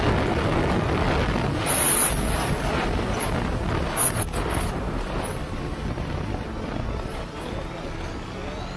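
Heavy wind and riding noise from a Yamaha R15M motorcycle at speed, cutting in suddenly and easing gradually as the bike slows from about 116 km/h.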